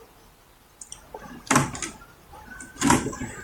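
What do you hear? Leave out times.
A series of faint, irregular clicks and scrapes as a 68010 CPU chip's legs are worked into its stiff, non-zero-insertion-force DIP socket on an Amiga 500 Plus motherboard.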